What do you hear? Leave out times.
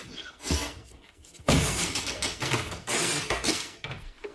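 Irregular metal knocks and clanks from a steel garage door torsion shaft and a new torsion spring being handled and fitted, with a longer stretch of rattling and scraping late on.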